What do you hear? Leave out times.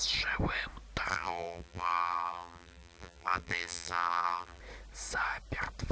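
A voice whispering continuously in short phrases, with many sharp, hissing consonants.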